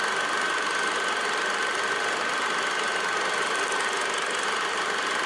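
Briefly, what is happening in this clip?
Film projector running steadily, its motor and film mechanism clattering evenly under a constant high whine.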